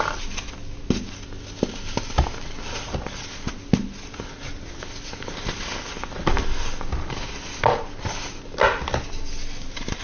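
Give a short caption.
Reformed blocks of blue-dyed baking soda crushed and crumbled by hand: soft crunching and gritty crumbling.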